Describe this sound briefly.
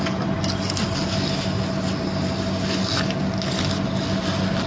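Masking tape being peeled off a car door and crumpled in the hand: crinkling, scratchy tearing and a few sharp ticks, over a steady low hum.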